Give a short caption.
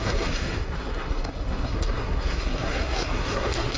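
Mountain bike riding fast down a dirt jump trail, heard from a camera on the bike: tyres on packed dirt and gravel, wind on the microphone, and a constant rattle of chain and frame.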